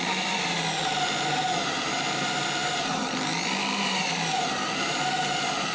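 Angle grinder clamped to a bench, running with a wire wheel brush while a steel lathe chuck jaw is pressed against it to scrub off old grime. Its steady whine sags in pitch and recovers a few times as the jaw loads the wheel.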